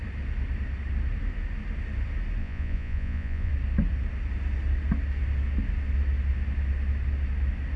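A cruise ship under way at sea, heard from its stern balcony: a steady low rumble with a hiss of wind and churning wake. Three faint knocks come in the middle, about a second apart.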